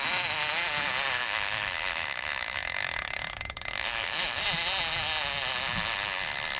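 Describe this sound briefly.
Fishing reel's drag paying out line as a big fish runs, a dense mechanical buzz that goes on almost without a break.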